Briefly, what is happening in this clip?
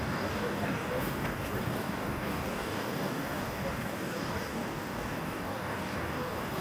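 City street traffic: cars and buses running and passing close by, a steady road noise.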